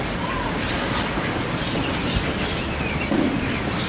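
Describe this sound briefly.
Small birds chirping over and over, short falling calls, above a steady outdoor background hiss.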